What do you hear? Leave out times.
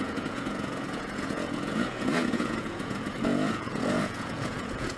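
Dirt bike engine, heard from on the bike, revving up and down again and again as the throttle is worked over rocks and through shallow water, with a few sharp knocks.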